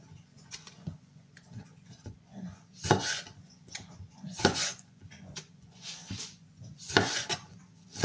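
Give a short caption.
Kitchen knife slicing cherry tomatoes on a wooden cutting board.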